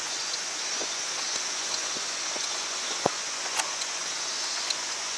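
Rain falling on the still water of a creek: a steady hiss with scattered sharp drop ticks.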